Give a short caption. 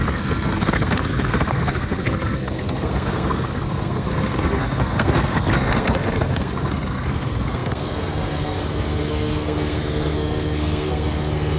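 Cessna 152's four-cylinder Lycoming O-235 engine and propeller droning steadily in cruise, heard from inside the cabin.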